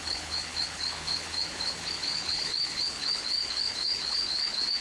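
Ducklings peeping: a quick, regular run of short high peeps, about two or three a second at first, then faster and louder from about two seconds in.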